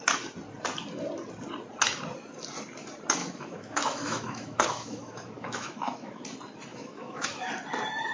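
Mouth sounds of someone eating by hand: wet chewing and irregular sharp lip-smacking clicks, roughly one every half second to a second. Near the end a drawn-out, wavering animal call sounds in the background for about a second and a half.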